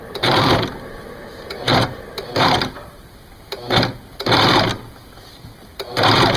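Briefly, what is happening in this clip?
Pfaff Hobbylock serger running in about nine short, stop-start spurts as it stitches and trims the edge of thick cotton prefold fabric with its cutting knife engaged, the operator stopping between spurts to guide the fabric around a curve.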